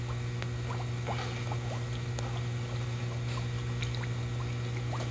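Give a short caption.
Koi sucking and smacking at the water surface around hands held at the pond edge: a scatter of small pops and clicks, over a steady low hum.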